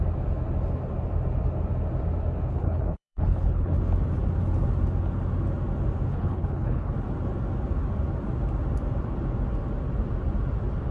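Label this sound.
pickup truck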